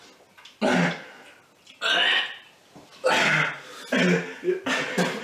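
A man gagging and retching over and over, about five loud heaves roughly a second apart, as he struggles to get down a revolting milkshake.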